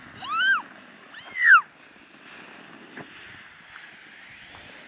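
A young child giving two short high squeals, each rising then falling in pitch, about a second apart.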